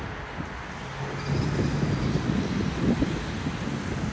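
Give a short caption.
Wind buffeting the microphone as an uneven low rumble.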